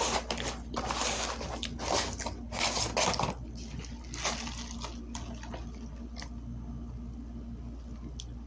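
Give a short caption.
A person eating a burger close to the microphone.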